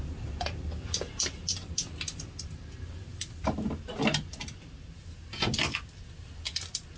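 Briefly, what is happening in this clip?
Scattered light clicks, taps and clatters of small hard items being handled and rummaged through, irregular and fairly quiet.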